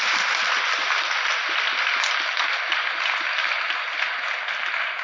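Audience applauding, many hands clapping, easing off slightly near the end.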